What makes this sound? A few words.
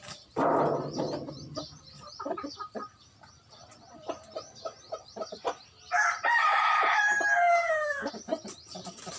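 rooster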